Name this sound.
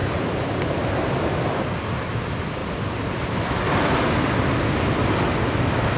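ocean waves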